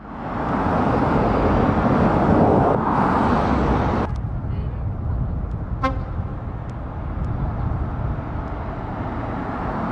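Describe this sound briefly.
Vans driving past on a road: steady engine and tyre noise.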